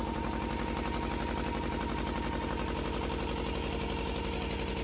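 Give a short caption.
Motor boat's engine running steadily at a constant speed, with a fast, even beat.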